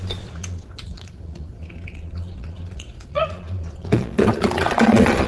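A pet monkey pawing and rummaging at a nylon drawstring bag and a clear plastic container: rustling and crinkling with small clicks, loudest in a burst about four and a half seconds in, with a short squeak a little before it.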